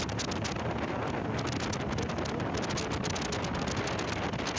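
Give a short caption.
Wind rushing over the microphone of a motorcycle riding at speed, with the bike's engine running underneath.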